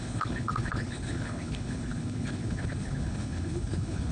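Four short, sharp squeaky sounds within the first second, the loudest about half a second in, over a steady low outdoor rumble.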